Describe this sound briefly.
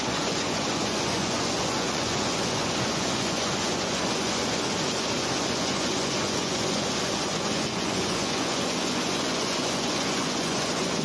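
A mass of cobblestones sliding and pouring out of a barge's hold, making a steady, unbroken rushing noise.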